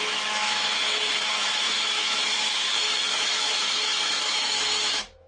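NEMA 17 stepper motors of a DIY CNC laser engraver running loudly and steadily as an axis is driven back to zero, with a steady hum under the noise. The sound cuts off suddenly about five seconds in when the move ends.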